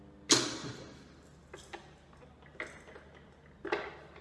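Steady AC hum of an oil-immersed star-delta starter's energised contactors, cut off about half a second in by a loud clunk as the contactors drop out and the starter switches off. A few light clicks follow, with a sharper click near the end.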